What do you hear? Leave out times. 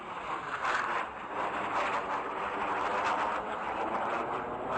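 A pair of display jets flying in close formation, their engines making a loud, steady jet roar.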